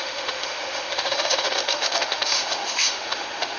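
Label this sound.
animal scratching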